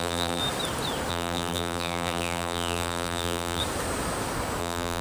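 A small bird singing a run of quick, high chirps, many sliding downward, for the first four seconds or so, over a steady rushing background noise.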